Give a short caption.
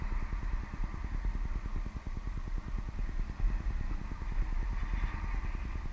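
Wind rushing and buffeting over a handheld action camera's microphone in paraglider flight.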